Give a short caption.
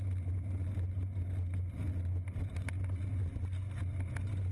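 Steady low rumble of wind buffeting and road vibration picked up by a GoPro Hero 2 in its housing on a moving bicycle's seat post.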